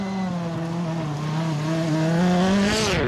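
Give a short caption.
Toyota Yaris WRC rally car's 1.6-litre turbocharged four-cylinder engine approaching under power, growing louder.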